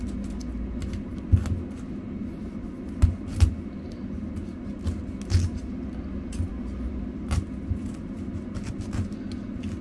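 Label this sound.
kitchen handling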